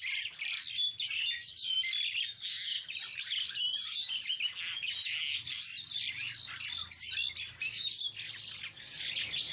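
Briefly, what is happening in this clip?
Caged birds chirping and squawking without a break, many high, short calls overlapping in a dense chatter.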